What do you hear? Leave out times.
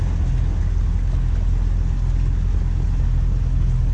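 Small boat's engine running steadily, an even low hum.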